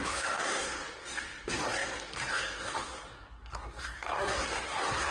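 Irregular footsteps and shuffling on a hard floor, with light taps and thuds, easing off briefly about three and a half seconds in.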